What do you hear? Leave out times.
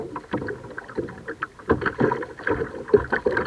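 Kayak being paddled: a busy, irregular run of small splashes as the paddle blades dip and water drips and laps at the hull.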